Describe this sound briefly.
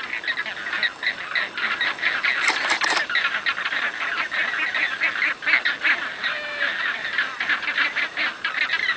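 A flock of flamingos calling: a continuous din of many overlapping honking calls, with single clearer calls standing out here and there.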